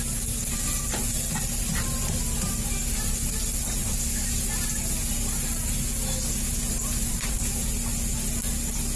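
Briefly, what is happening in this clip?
Sliced onions sizzling steadily in oil in a nonstick frying pan, sautéing until soft and light brown. A few sharp clicks of a slotted turner against the pan come through.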